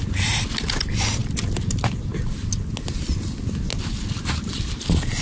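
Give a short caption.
Scattered sharp clicks and brief rustles of grilled frogs on a wooden skewer being handled on banana leaves and a woven basket, over a steady low rumble.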